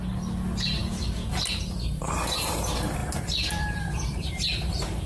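Small birds chirping about once a second over a steady low hum, with one sharp click about one and a half seconds in.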